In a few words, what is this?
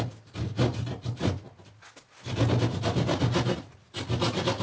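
saw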